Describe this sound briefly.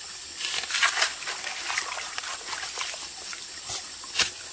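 Irregular sharp knocks and short scraping noises, spaced unevenly, with a faint steady hiss beneath.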